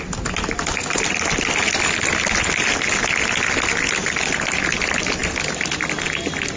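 Crowd applauding, many hands clapping at once, swelling towards the middle and easing off near the end.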